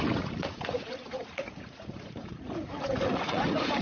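A hooked yellowfin tuna being hauled alongside a small fishing boat on a handline: two sharp knocks about a second apart, then water splashing at the surface near the end. Men's voices and wind on the microphone run underneath.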